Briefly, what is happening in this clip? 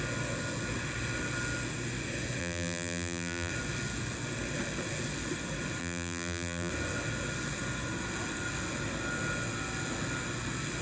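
Steady hum and hiss of a TIG (GTAW) welding arc on stainless steel pipe, with ER308L filler, running without a break.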